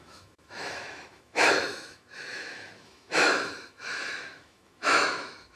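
A person breathing heavily, with deep in-and-out breaths. The three loudest breaths come about every second and three-quarters, with softer ones between them.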